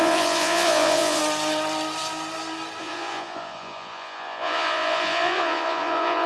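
Porsche 997 GT3 rally cars' flat-six engines at high revs. One passes close and loudly, then fades as it pulls away. About four and a half seconds in, the sound cuts to another car held steady at high revs.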